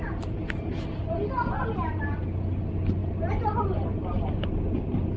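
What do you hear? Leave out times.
Interior sound of a Mercedes-Benz Citaro diesel single-deck bus: a steady low engine drone inside the saloon.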